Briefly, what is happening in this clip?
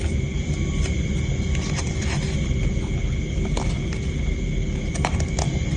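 Soft paper crinkles and light clicks as sheets of folding paper are creased and shaped by hand, over a steady low background hum with faint steady high-pitched tones.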